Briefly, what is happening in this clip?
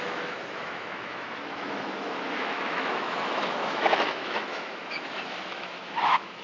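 A car driving along a street.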